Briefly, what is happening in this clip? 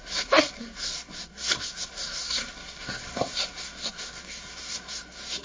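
Paper towel wiping excess epoxy off a fiberglass tube coupler: an irregular dry rubbing and rustling.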